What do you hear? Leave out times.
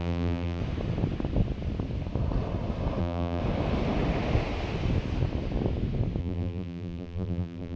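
Small waves breaking and washing up a sandy beach.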